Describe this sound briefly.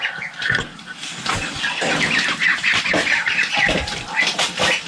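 A flock of young mulard ducks peeping and calling in short, scattered calls.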